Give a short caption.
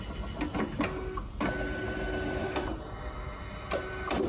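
Small candy depositing machine running through its cycle: a motor whine comes and goes in short spells as the mould tray indexes, and the mechanism clicks and clacks each time the depositor pistons work.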